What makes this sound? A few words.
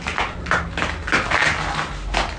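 debris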